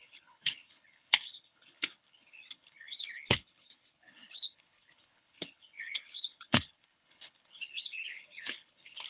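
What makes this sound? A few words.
hoe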